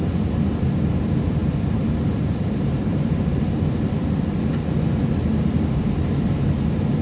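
Steady low rumble of engine and airflow noise inside a jet airliner's cabin during the climb after takeoff.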